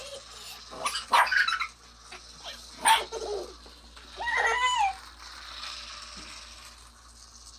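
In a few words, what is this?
dog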